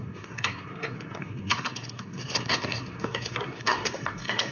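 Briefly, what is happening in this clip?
Ratchet wrench with a 5 mm Allen bit clicking in quick runs as it backs out the bolts holding the chrome cylinder cover on a Yamaha Virago 535.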